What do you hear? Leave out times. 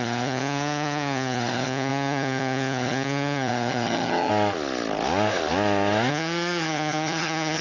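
Stihl MS 170 two-stroke chainsaw cutting wood.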